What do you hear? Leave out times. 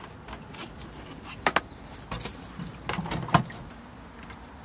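Camping gear being handled on a hard plastic cooler: a few sharp clicks and knocks as items are picked up and set down.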